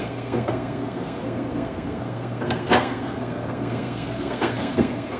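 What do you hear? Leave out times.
Small tabletop etching press being hand-cranked, its steel roller and felt-covered bed rolling through with a few knocks.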